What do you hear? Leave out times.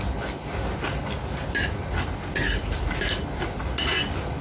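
Cutlery clinking and scraping against a dish of food: about a dozen faint, irregularly spaced clicks.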